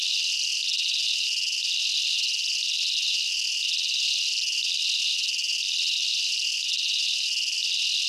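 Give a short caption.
Steady chorus of insects: a continuous high-pitched trill with a regular pulsing layered on top.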